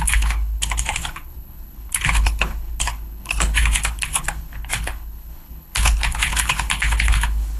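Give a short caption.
Typing on a computer keyboard: rapid runs of key clicks in bursts.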